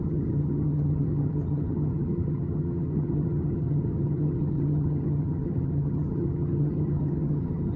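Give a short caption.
Steady rumble of a Boeing 737 MAX's CFM LEAP-1B jet engines heard inside the cabin, with a few steady hums on top and no change in level.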